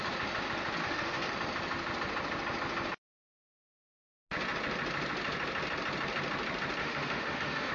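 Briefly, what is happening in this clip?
Small stationary engine running steadily, powering a hydraulic seaweed press.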